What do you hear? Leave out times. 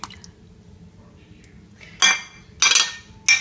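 A small ceramic bowl clinking against a glass mixing bowl: a faint tap.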